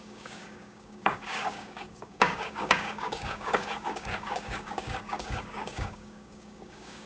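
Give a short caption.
A knife cutting a cucumber into cubes on a cutting board: a series of irregular knocks as the blade meets the board, with some rubbing.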